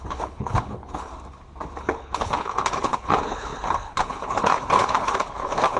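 Paper and padded envelopes rustling and crinkling as hands rummage through a bin of papers, with many small crackles.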